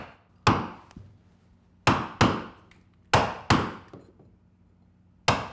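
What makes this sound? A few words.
caulking mallet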